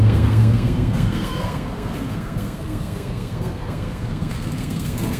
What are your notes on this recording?
shopping center in the afternoon, project: : resonanzen - neanderland - social ambiences/ listen to the people - in & outdoor nearfield recordings1